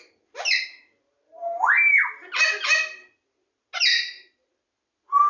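African grey parrot calling: a string of about six short, harsh squawks and calls, with a clear rising whistle about two seconds in.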